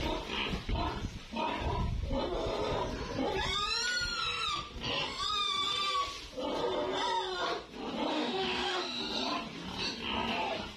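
Pigs grunting and squealing, with two loud, wavering squeals about three and a half and five and a half seconds in.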